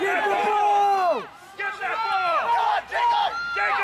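Several voices shouting over each other during rugby play: a long yell held for over a second that then drops in pitch, followed by more short overlapping shouts.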